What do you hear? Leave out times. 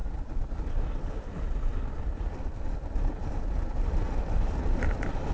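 Honda Forza 125 scooter under way.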